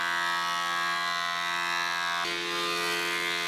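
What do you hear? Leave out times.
Electric woodworking power tool running with a steady, loud whine over a hiss of cutting noise.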